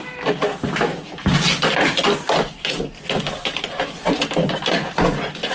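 The outer plastic jacket of 6/2 electrical cable being peeled back by hand: irregular rustling and crackling with many small clicks.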